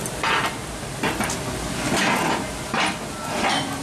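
Footsteps scuffing on a concrete patio at a walking pace, about one step every 0.8 seconds.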